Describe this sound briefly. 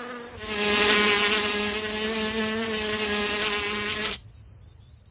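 Insects in a meadow.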